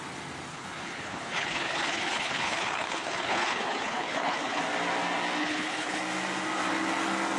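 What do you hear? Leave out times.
Two drag-racing cars, one a 1972 AMC Gremlin, running side by side.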